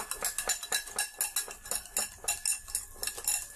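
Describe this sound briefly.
Wire whisk beating thick gram-flour batter in a glass bowl, its wires clinking against the glass in a quick, even rhythm with a wet stirring sound. The batter is being beaten to mix in baking soda and aerate it.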